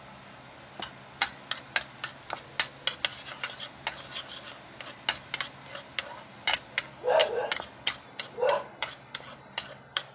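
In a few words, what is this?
spoon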